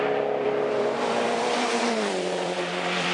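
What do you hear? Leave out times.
Race car engines running hard as cars drive away from the track edge.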